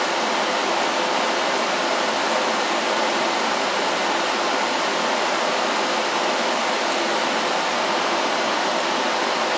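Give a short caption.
TIG welding arc hissing steadily while a handle is welded to a steel door, with three sharp pops along the way.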